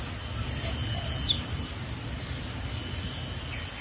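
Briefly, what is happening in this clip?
Outdoor background of a steady high insect drone with short, high bird chirps scattered through it and a low rumble underneath.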